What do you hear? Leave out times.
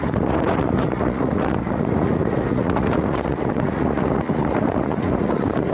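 Wind buffeting the phone's microphone: a loud, steady rumbling rush with rough crackling gusts throughout.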